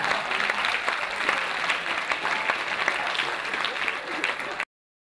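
Audience applauding, with voices mixed in; the applause cuts off abruptly near the end.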